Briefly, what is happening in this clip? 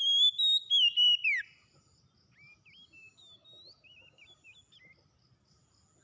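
Oriental magpie-robin singing.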